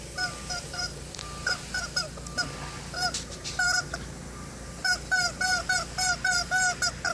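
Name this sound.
squeaky toy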